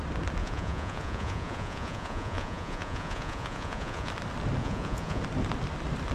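Steady rushing noise of rain and water running over river rapids, with scattered drop ticks and a low rumble swelling near the end.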